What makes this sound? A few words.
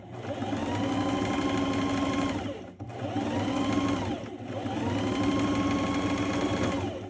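sewing machine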